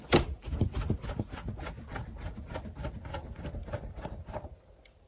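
Quick, irregular run of knocks and taps, several a second, as a wood cooking fire under a pot is worked to build it up; it stops near the end.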